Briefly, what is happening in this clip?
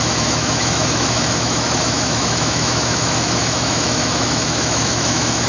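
A tractor-driven Punni thresher running steadily while threshing, its drum and fan whirring over the steady hum of the tractor engine that drives it.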